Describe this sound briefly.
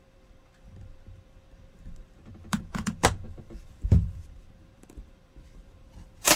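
A National Treasures trading-card hobby box being handled on a desk: a scatter of short knocks and clicks as it is pressed, worked at and lifted.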